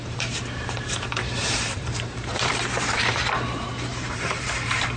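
Paper being handled and pressed onto a journal page: faint rustling with a few light taps, over a steady low hum.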